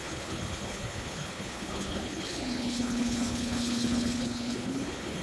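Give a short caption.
Pressure washer running steadily, its high-pressure jet spraying the wooden deck boards with a constant hiss over the pump's hum.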